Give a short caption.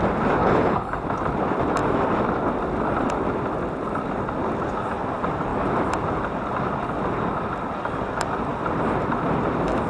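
Steady rushing wind and road noise from riding, with airflow buffeting the microphone; the level rises and falls without a break.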